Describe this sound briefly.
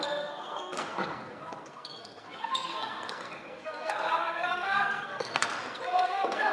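Floorball game play in a sports hall: players calling out to each other, with sharp clacks of sticks striking the plastic ball and each other, echoing in the large hall.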